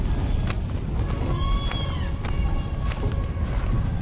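A single short, high-pitched animal call that rises and falls in pitch, about one and a half seconds in, faint over low background noise with a few soft clicks.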